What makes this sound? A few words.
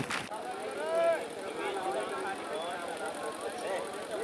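crowd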